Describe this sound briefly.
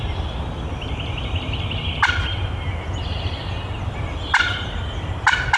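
Wild turkey gobbling.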